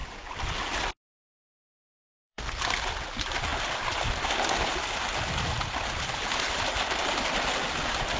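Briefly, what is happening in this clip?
Water churning and splashing hard in an opening in a wooden boat deck, stirred by a mass of fish thrashing at the surface.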